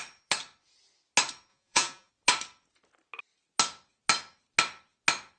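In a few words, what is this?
hammer on anvil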